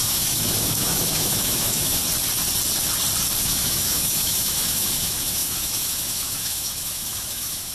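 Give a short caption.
Steady heavy rain falling on wet pavement, parked cars and tree leaves.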